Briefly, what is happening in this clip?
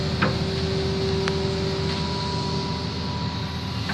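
Hitachi hydraulic excavator running steadily, with a whining tone that swells and fades as the boom and bucket move.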